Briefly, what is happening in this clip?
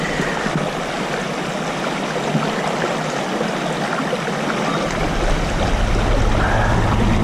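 Shallow stream running and trickling over a stony bed, a steady even rush of water.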